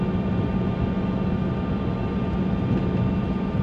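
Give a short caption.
Airliner's engines running steadily, heard from inside the cabin as the plane taxis on the ground: a constant hum and whine that holds one pitch throughout.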